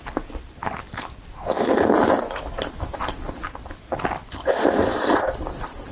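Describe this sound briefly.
Close-miked eating of cream pasta.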